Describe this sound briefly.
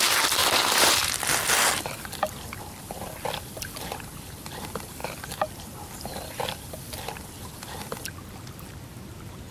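Liquid pouring into a clay pot.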